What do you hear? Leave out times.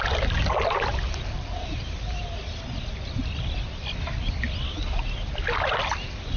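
Small splashes and sloshes of shallow marsh water as hands and a fishing net are worked at the surface.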